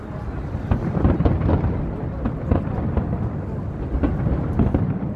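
Aerial firework shells bursting in a rapid, irregular series of booms over a continuous low rumble.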